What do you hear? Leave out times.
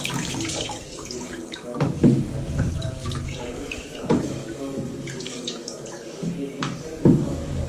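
A sponge grout float being rinsed in a plastic tiling wash bucket: water sloshing and splashing as the sponge is scrubbed back and forth over the bucket's grid to wash the grout out.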